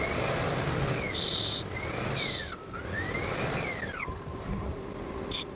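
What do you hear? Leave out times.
CNC lathe cutting a cast iron part, with drilling and turning.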